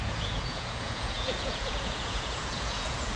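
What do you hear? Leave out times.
Riverside ambience: a low wind rumble on the microphone over a steady rushing hiss.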